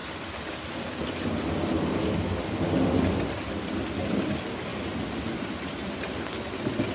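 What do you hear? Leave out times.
Heavy rain falling steadily.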